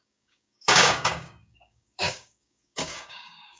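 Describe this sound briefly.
Kitchen clatter.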